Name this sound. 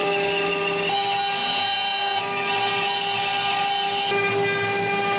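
CNC router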